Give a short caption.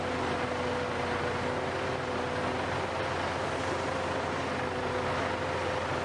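Heavy Hitachi demolition excavators running steadily at work, diesel engine and hydraulics together, with a steady whine that wavers slightly in pitch.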